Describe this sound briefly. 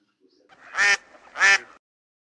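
Duck quacking in pairs: two double quacks.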